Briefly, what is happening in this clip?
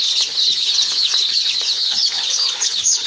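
Dozens of day-old Sonali chicks peeping all at once, a dense, unbroken chorus of short, high-pitched peeps.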